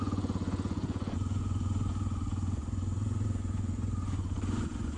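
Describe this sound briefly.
Kawasaki KLX dirt bike's single-cylinder four-stroke engine running while being ridden over a rough dirt trail. The engine pitch rises and falls as the throttle is worked.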